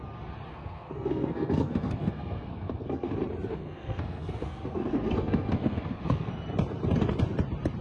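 Fireworks display: many sharp bangs and crackles of bursting aerial shells over a continuous low rumble of explosions.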